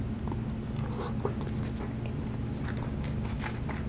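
Close-miked chewing of a mouthful of animal-style fries, with soft wet mouth clicks and smacks over a faint steady low hum.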